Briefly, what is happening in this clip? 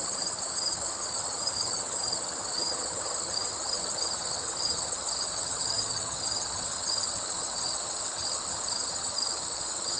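Chorus of insects such as crickets, trilling without a break at two high pitches, the lower trill pulsing rapidly.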